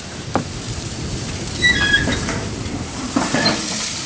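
Hot Polish sausages sizzling on a propane gas grill, a steady hiss that builds slightly toward the end, with a couple of light clicks about half a second in.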